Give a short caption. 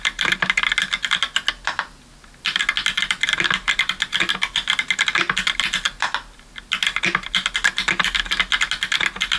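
Continuous typing on a KBDfans Tofu60 aluminum-case 60% keyboard with stock Gateron Red linear switches, GMK keycaps and lubed, clipped screw-in stabilizers.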